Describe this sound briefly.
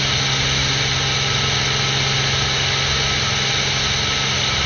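Cirrus SR22's six-cylinder piston engine and propeller running steadily in flight, picked up by a camera mounted outside the aircraft. It holds a constant, even drone throughout.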